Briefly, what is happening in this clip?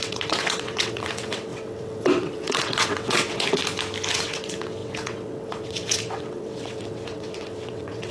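Plastic piping bag full of meringue mixture crinkling and rustling as it is clipped shut and squeezed.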